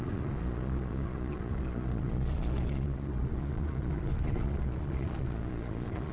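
A car driving, heard from inside the cabin: a steady low rumble of engine and road noise that swells a little twice.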